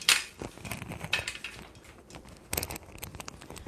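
Handling noise from a handheld camera phone carried while walking: scattered rustles, clicks and knocks, loudest just after the start and again near three seconds in.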